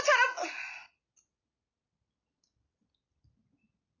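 A woman's voice, loud and high-pitched, for about the first second, then it cuts off to dead silence.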